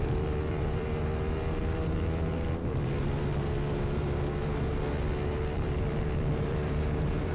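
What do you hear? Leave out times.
Honda Sonic 150R's single-cylinder four-stroke engine through a Proliner aftermarket exhaust, heard from the saddle while the bike is ridden and accelerated. The exhaust note rises steadily in pitch, with four short breaks where the rider shifts up a gear.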